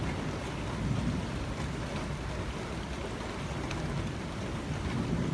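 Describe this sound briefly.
Steady rain during a thunderstorm.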